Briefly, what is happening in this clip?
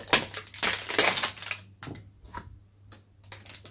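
Cellophane shrink-wrap on a cardboard box set being torn and peeled off by hand, crinkling and crackling in irregular bursts.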